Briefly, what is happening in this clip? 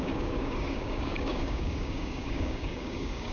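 Steady low rumble and wind noise from a mountain bike ride, as picked up by a camera mounted on the rider or bike, with a faint click or two.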